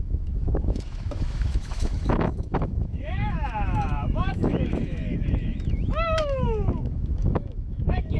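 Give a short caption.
Wind buffeting the microphone.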